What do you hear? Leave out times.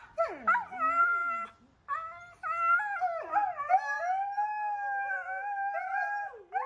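Two huskies howling and yowling at each other.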